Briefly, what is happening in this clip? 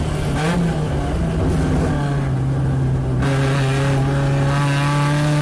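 Porsche 944 race car's four-cylinder engine running hard at high revs.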